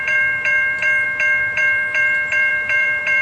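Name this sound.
crossing bell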